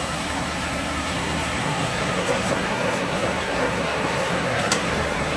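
Steady hum and noise of RTD light rail trains standing at a station platform. A faint steady tone joins about one and a half seconds in, and there is a sharp click near the end.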